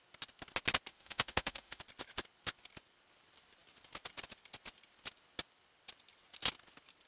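Manual tire changer and a steel tractor wheel rim clanking as an old, rotten tire is worked off: a quick run of sharp metallic clicks and knocks, thinning out midway, then a few louder clanks near the end.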